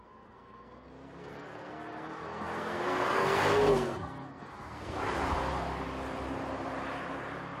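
Audi SQ8's 4.0-litre twin-turbo V8 accelerating as the car approaches. It grows louder to a peak a little after three and a half seconds in as the car passes close by, and its pitch drops as it goes past. The engine then pulls on steadily under load as the car drives away.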